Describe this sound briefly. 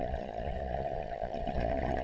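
Continuous underwater bubbling and gurgling of air venting from surface-supplied Sea Trek diving helmets, heard underwater. It dips briefly a few times.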